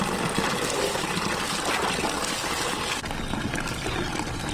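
Tap water pouring in a steady stream into a large aluminium basin of water while lemongrass stalks are rinsed in it. About three seconds in, the splashing becomes a little quieter and less hissy.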